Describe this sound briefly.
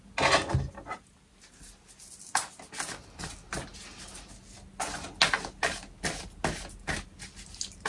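Tarot deck shuffled by hand in an overhand shuffle.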